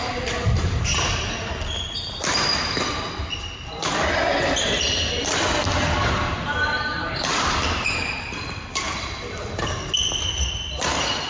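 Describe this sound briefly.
Badminton rackets striking shuttlecocks in rallies on several courts.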